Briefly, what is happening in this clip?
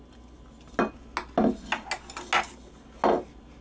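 A spoon clinking and scraping against a rice bowl as rice is scooped out.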